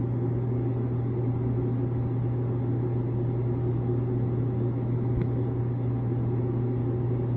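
A steady low hum of background machine-like noise, even throughout, with one faint click about five and a half seconds in.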